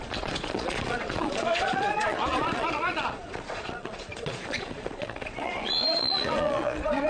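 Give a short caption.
Players and spectators talking and calling out during a basketball game, with a ball bouncing on the concrete court.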